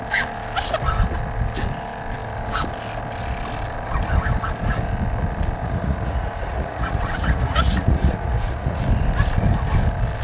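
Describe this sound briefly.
A steady motor hum made of several even tones, with a low rumble of wind on the microphone and scattered light clicks.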